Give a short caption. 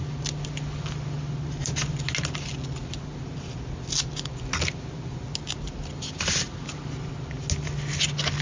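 Paper-crafting handling sounds at a desk: scattered light clicks and taps of small scissors and paper pieces being picked up and set down.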